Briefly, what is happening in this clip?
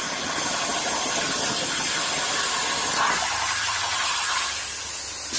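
Plasma cutting torch on a Langmuir Crossfire CNC table cutting 18-gauge sheet steel.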